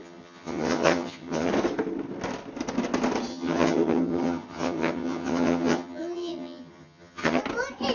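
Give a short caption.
Indistinct, muffled voices and a toddler's babble, with repeated knocks and clatters throughout.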